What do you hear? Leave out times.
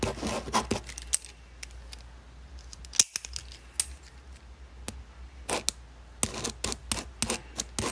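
Ballpoint pen writing on paper: quick scratching strokes and ticks in irregular bursts, with short pauses between.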